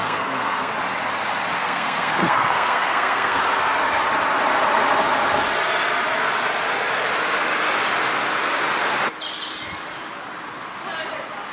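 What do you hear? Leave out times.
Steady road-traffic noise.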